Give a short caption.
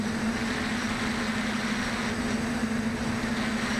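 DJI 450 quadcopter's electric motors and propellers buzzing steadily, heard close from a camera on its frame. The pitch shifts a little as the throttle changes.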